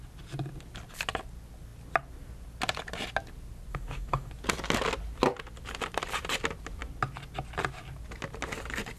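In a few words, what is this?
fingernail tapping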